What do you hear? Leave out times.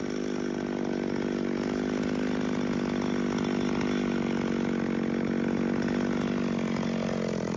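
Two-stroke engine of a McCulloch Pro Mac 650 chainsaw with an ungoverned carburettor, running at high revs while cutting through a log. The engine note wavers with the load.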